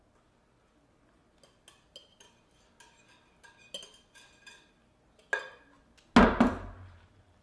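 A spoon clinks and scrapes against a glass mixing bowl as the egg-and-cheese mixture is scraped out into the pasta. About six seconds in comes a loud knock as the heavy glass bowl is set down on the wooden butcher block, then tongs clink in the skillet.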